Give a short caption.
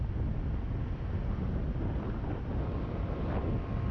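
Boat underway at planing speed: wind rushing over the microphone over the steady drone of a carburetted 1989 350 MerCruiser V8 and the hull running on the water.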